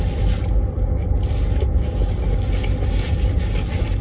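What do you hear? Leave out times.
Paper sandwich wrapper crinkling and rustling in the hands, with chewing, over a steady low rumble in a semi truck's cab.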